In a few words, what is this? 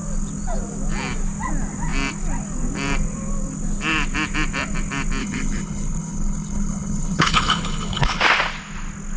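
dog swimming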